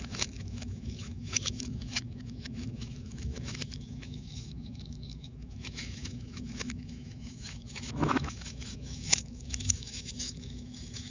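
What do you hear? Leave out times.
CubicFun foam-board 3D puzzle pieces clicking, scraping and rustling as tabs are pushed into slots and the parts are handled.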